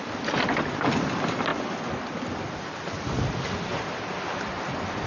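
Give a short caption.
Steady rush of sea and wind on a stony beach.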